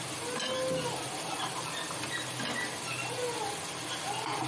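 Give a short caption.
Metal spatula stirring boiled chickpeas through frying masala in a pan: a steady sizzle with a few sharp clinks of the spatula against the pan.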